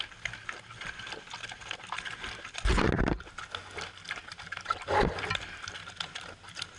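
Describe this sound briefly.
Pigs snuffling and nosing at a camera pressed against their snouts, with sudden loud rubs and bumps on the housing.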